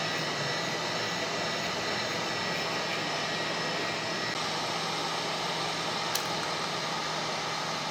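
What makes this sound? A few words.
hot air gun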